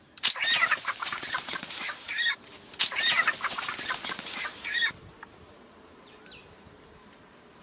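A wild chicken squawking and flapping its wings hard in two loud bursts of about two seconds each, with a short break between.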